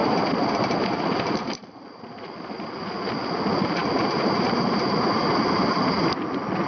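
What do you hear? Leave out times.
Steady road and wind noise with a continuous rattle during a downhill ride on the vehicle carrying a metal front rack.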